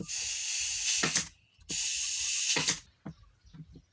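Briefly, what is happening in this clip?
Pneumatic brad nailer firing into glued curved wooden segments: about a dozen sharp shots, each with a short hiss of exhaust air, in irregular clusters with pauses between.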